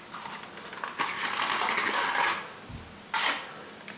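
Rustling and scraping of a small cardboard box being opened and a circuit board in a foil anti-static bag drawn out. The rustle runs from about a second in to two and a half seconds, and a short crinkle of the bag comes at about three and a half seconds.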